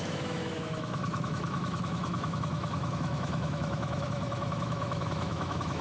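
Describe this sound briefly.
Engines of several vintage farm tractors running as they drive past one after another.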